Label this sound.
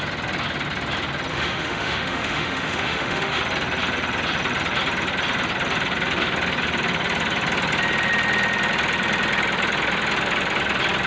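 tractor engine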